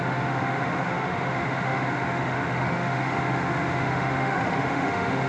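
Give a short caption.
Diesel engine of a loaded Mitsubishi Fuso dump truck pulling slowly uphill at a steady, unchanging pitch, growing steadily louder as it approaches.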